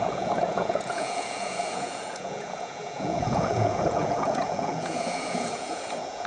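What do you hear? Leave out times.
Scuba regulator breathing recorded underwater: a short hiss on each inhale.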